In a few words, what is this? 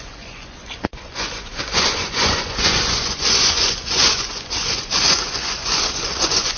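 plastic bag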